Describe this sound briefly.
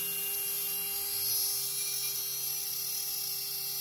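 High-speed CNC spindle whining steadily as a small end mill cuts through a carbon fiber sheet under a stream of water.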